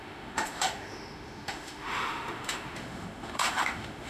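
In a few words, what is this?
plastic toys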